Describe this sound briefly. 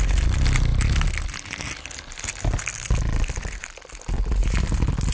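Dense, close-up crackling and crinkling of skin being rubbed and pressed.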